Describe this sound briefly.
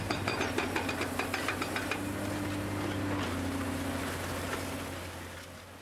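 Diesel engines of hydraulic excavators running under load.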